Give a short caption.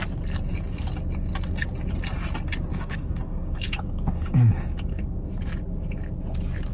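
A person biting and chewing a crispy fried chicken sandwich, with many small crisp crunches.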